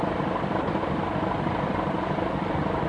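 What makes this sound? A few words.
ship engine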